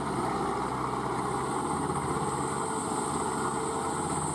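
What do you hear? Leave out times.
Diesel engine of a homemade crawler-track paddy tiller running steadily under load as it drives and tills through flooded, muddy rice field.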